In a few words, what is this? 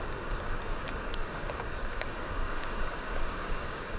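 water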